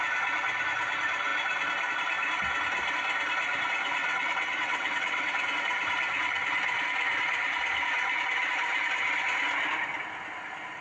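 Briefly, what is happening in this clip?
A Zimo ZS47A sound decoder in a model Class 47 diesel locomotive plays the Sulzer engine sound through the model's small speakers, running steadily as the locomotive moves off. The engine note grows a little louder.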